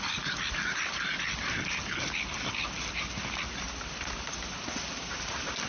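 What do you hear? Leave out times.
A pack of dogs on leads panting as they walk, with scattered footsteps and small clicks on a dirt path.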